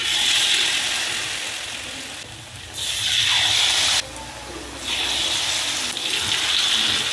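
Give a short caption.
Batter-coated tofu sizzling in hot oil in a wok.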